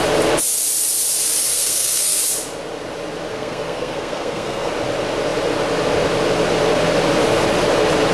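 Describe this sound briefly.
Gravity-feed paint spray gun spraying base coat onto a car's hood.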